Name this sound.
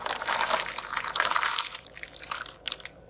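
crushing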